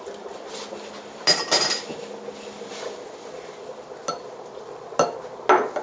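Clinks of a china saucer and a spoon: a quick cluster of ringing clinks about one and a half seconds in, then two single sharp clicks and a short rattle near the end, over a faint steady hum.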